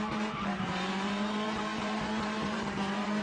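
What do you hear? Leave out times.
BMW E30 3 Series engine held at high, nearly steady revs while the car spins in donuts, with the rear tyres squealing and scrubbing on the tarmac.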